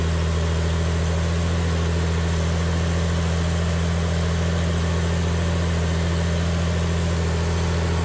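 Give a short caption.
Massey Ferguson 8470 tractor's six-cylinder diesel engine running steadily under heavy load, pulling an eight-furrow plough, heard close to the exhaust stack.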